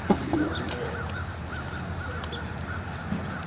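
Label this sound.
animal call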